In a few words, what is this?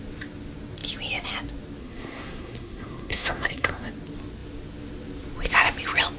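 whisper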